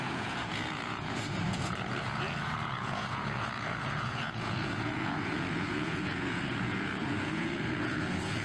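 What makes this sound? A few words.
motocross bike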